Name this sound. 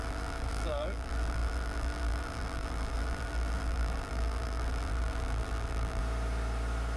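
car engine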